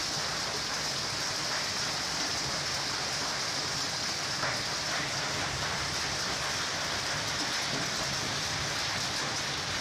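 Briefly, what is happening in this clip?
Heavy rain mixed with hail pelting the ground, puddles and plants: a steady, dense hiss with scattered faint ticks of individual stones.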